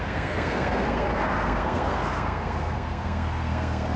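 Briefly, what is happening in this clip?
Motor vehicle traffic going by.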